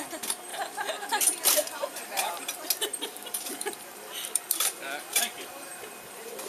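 Metal chains of a swing ride clinking and rattling in a string of sharp, irregular clinks as riders handle and settle into the hanging seats, over the chatter of voices.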